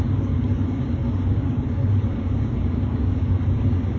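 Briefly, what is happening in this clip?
Steady low mechanical hum, even throughout with no clicks or changes.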